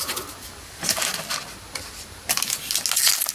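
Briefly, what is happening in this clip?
Foil wrapper of a Magic.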